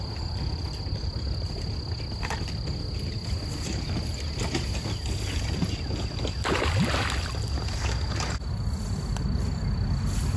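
Outdoor evening ambience: a steady high insect trill over a low rumble. The trill stops about three-quarters of the way through, and a short sharp noise stands out a little past halfway.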